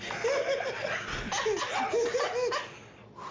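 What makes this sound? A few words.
laughter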